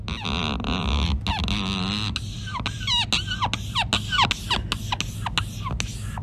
Sound effects > Objects / House appliances
Writing on a whiteboard with an Expo marker